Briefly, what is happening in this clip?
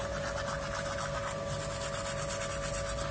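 Toothbrush scrubbing teeth, scratchy brushing strokes coming in spells, over a steady hum.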